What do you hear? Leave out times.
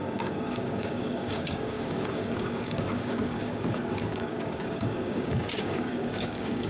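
Scattered light clicks and taps as small plastic and metal parts of a Saab SID display are handled and a Torx screwdriver drives small screws into its circuit board.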